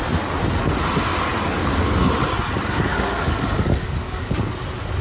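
Motorbike riding slowly, its engine running under a steady low rumble of wind on the microphone, with a few light knocks.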